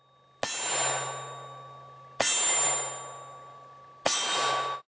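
Three shots from a Colt Bisley single-action revolver in .38 Special, about two seconds apart. Each shot sets a steel target ringing in a long, fading clang, and the last ring cuts off abruptly.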